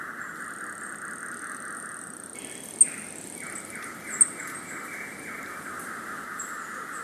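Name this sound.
insect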